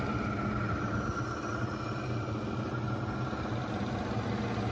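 Stirling engine running steadily at its working heat of about 500 °C, its hot end fired by a rocket stove with propane, turning an alternator through a V-belt.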